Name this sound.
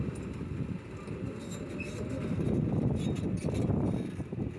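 excavator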